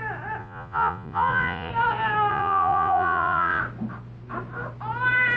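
Long, pitched crying wails from the sketch's baby: a short cry at the start, a second brief one, then a long cry of about two and a half seconds that slowly falls in pitch, and another cry rising near the end. A steady low hum runs underneath.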